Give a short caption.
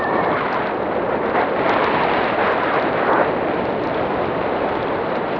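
Wind rushing over the camera microphone in flight, a loud, steady buffeting rush of airflow.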